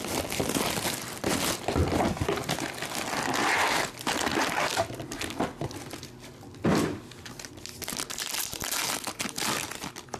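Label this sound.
foil wrapper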